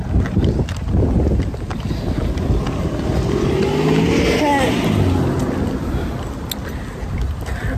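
Wind rumbling on the microphone, with a vehicle passing by: it grows louder to a peak about four and a half seconds in, its pitch dropping as it goes past, then fades away.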